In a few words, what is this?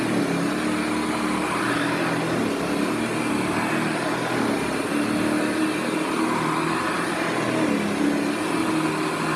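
vacuum cleaner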